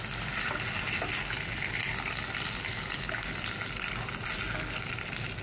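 Food frying in a hot pan: a steady sizzling hiss with scattered small crackles and pops.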